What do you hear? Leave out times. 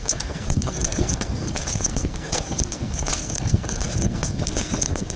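Trail runners' footsteps pounding down a dirt path, a quick irregular run of knocks, with rattling and jingling of carried gear.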